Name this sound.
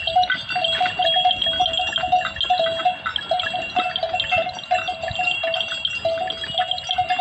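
cattle bells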